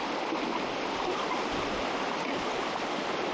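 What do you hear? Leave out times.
Shallow mountain stream rushing fast over rocks: a steady, even rush of water close to the microphone.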